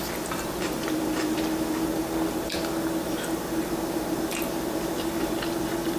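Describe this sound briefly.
Close-miked mouth sounds of a woman chewing a large bite of pork chorizo enchilada: soft, irregular clicks and smacks.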